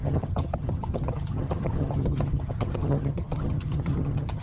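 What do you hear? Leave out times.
Hoofbeats of a ridden horse going along a soft dirt woodland track, heard close from the saddle, over a constant low rumble.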